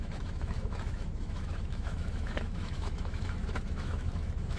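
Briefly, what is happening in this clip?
Zip-top plastic bag crinkling and squishing as a raw ground-meat meatball mixture is kneaded by hand inside it, in short irregular crackles over a steady low hum.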